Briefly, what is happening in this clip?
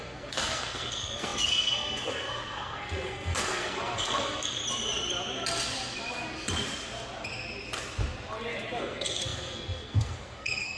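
Badminton play in a large hall: sharp racket hits on the shuttlecock, court shoes squeaking on the wooden floor, and players' voices in the background.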